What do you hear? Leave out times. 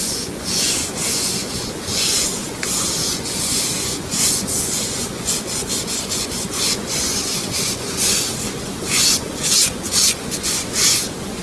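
Paper towel rubbing oil into a wooden spoon, faint scratchy strokes back and forth along the wood.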